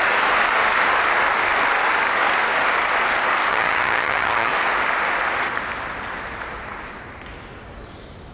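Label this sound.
audience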